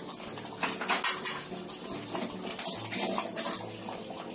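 Metal ladle stirring and scraping a thick, simmering gravy in a steel kadai, with a couple of sharp metal clinks about a second in.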